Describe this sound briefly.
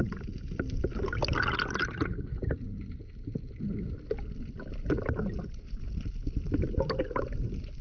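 Water sloshing and gurgling, with many scattered sharp clicks and knocks.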